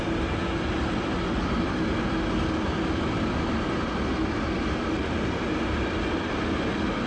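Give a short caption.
Container freight train approaching and passing close by.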